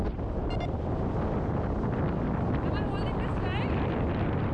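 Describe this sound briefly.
Loud, steady wind rushing and buffeting over the microphone of a tandem paraglider as it launches off the slope and flies, the sound of the airflow at flying speed.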